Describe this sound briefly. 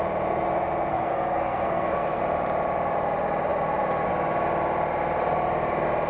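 Off-road vehicle engine running steadily through a muddy tow-out of a stuck GAZ-66 truck.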